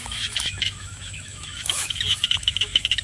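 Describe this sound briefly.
Water trickling and dripping as a wet mesh net trap is lifted and shaken out over a stream, with scattered rustles and splashes from the net. Short high chirping calls from birds or frogs come and go in the background.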